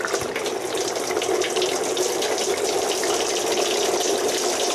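Water from a garden hose running steadily through the cooling passages of a 1979 Evinrude 55 hp outboard powerhead during a flush, splashing as it drains out.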